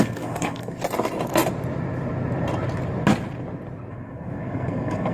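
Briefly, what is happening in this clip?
Plastic water bottle repeatedly flipped and landing on a hard surface.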